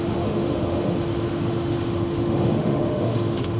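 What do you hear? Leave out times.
Kittens chewing and crunching shrimp shells.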